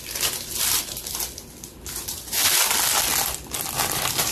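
Clear plastic wrap around a mouse pad crinkling as it is pulled from its package and handled, easing off for about a second in the middle and picking up again after.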